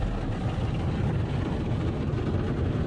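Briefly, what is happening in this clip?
Automatic car wash heard from inside the car's cabin.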